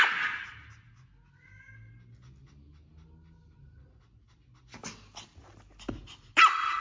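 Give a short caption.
Small white Pomeranian barking.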